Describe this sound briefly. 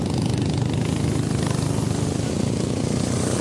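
Racing lawn mower engines running and revving close by, their pitch rising and falling.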